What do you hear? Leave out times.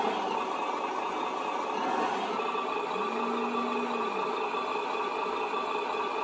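An HG-P602 RC Cougar MRAP's built-in sound module plays a simulated truck engine running, steady and very loud.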